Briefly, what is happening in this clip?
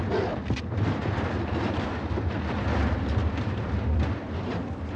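Freight train running, its wagons rattling and clattering over the rails.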